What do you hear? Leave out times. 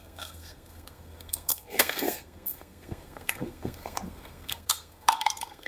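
Close-up eating and drinking: sips from a glass of milky watermelon sharbat, a metal spoon clinking against the glass, and chewing of soft watermelon pieces, in irregular bursts.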